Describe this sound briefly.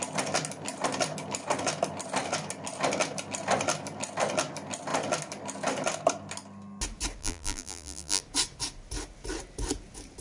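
Blake stitching machine sewing a new rubber sole to a leather shoe, its needle stroking in a fast, even clatter.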